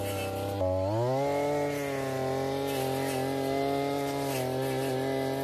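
Backpack two-stroke brush cutter engine revving up about a second in and holding at high speed as the blade cuts through tall grass, then starting to slow near the end.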